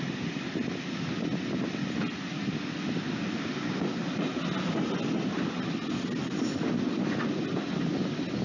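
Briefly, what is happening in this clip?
Passenger train carriage running along the line, heard from its open window: a steady rumble of wheels on the track with scattered knocks over the rail joints.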